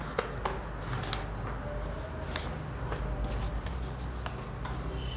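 Light handling noises, rustling and a few soft clicks, over a steady low room hum.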